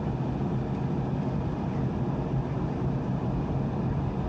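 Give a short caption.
Steady cabin noise of a Boeing 717 in flight: rushing airflow over a low, even drone from its two rear-mounted Rolls-Royce BR715 turbofan engines.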